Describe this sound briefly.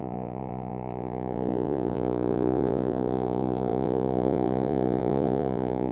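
Briggs & Stratton single-cylinder four-stroke engine of a petrol push mower running at a steady speed while cutting grass.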